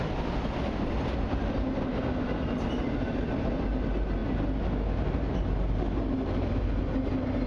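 Autorack freight cars rolling past: a steady rumble and hiss of steel wheels on rail, with faint thin whines from the wheels.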